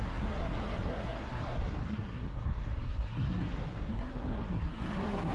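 Sea water washing in small waves, a steady rushing noise, with wind rumbling on the microphone.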